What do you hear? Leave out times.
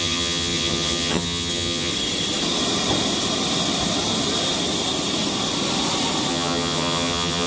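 Large sawmill band saw running and cutting through timber: a steady hiss with a thin, high, steady whine.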